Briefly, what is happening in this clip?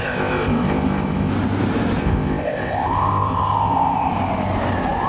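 Fire apparatus sirens wailing on a response.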